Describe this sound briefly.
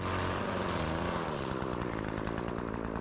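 String trimmer running while cutting grass, its engine pitch rising and falling several times as it works.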